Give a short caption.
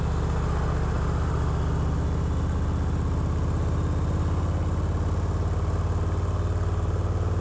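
Harley-Davidson Fat Bob 114's Milwaukee-Eight 114 V-twin engine running steadily at low revs as the bike pulls away from a stop and rolls slowly through traffic.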